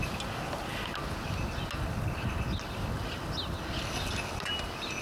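Open-air ambience: a low rumble, with a few short sharp clicks and taps and some faint high chirps.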